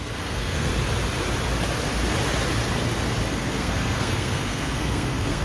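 A steady rushing noise of floodwater and wind with a deep rumble, growing louder over the first second and then holding even.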